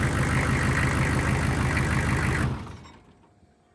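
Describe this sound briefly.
GM 6.5L turbo-diesel V8 idling with a steady diesel clatter.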